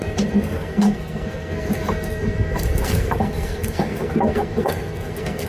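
Scattered light metal clicks and knocks as an old bench vise is worked by hand, its stiff screw and jaws being moved to get it turning again.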